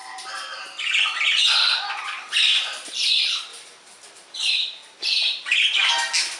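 Young budgerigar giving a run of short, harsh squawks and chirps, one call after another with brief gaps, loudest about two seconds in.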